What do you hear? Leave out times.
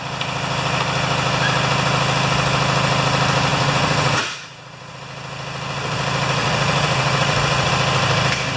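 A motor running with a steady hum.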